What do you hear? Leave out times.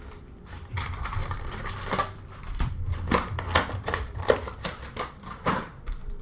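Upper Deck Ice hockey card packs being torn open by hand, their wrappers crinkling and ripping in an irregular run of rustles and sharp tears, with cards handled and shuffled in between.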